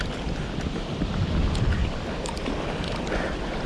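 Wind rumbling on the microphone over small waves lapping at a lake shore, with a few faint clicks.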